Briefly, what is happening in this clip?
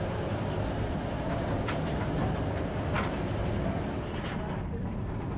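Kumba, a Bolliger & Mabillard steel roller coaster.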